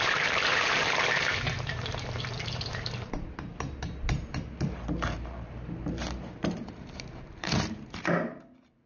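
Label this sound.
crispy pork skin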